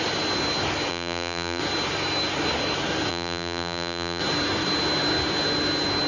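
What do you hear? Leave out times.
PHS Ultradry LE automatic warm-air hand dryer running steadily under hands: a loud rush of air with a thin high-pitched whine held over it.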